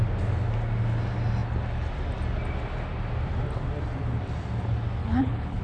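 Steady low engine rumble of military vehicles running outside, heard from inside the building, with a brief faint voice about five seconds in.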